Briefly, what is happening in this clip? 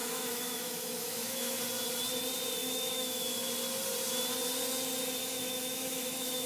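Custom-built quadcopter's four brushless motors and propellers running at a steady pitch: an even buzzing hum with a thin high whine over a rushing hiss. The quad sits on the grass with its props spinning.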